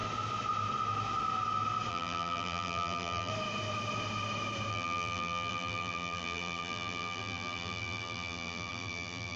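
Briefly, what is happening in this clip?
Seoul Line 2 subway train coming into the station, growing louder. Its electric motor whine falls slowly in pitch as it brakes.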